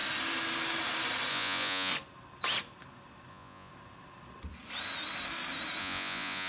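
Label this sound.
drill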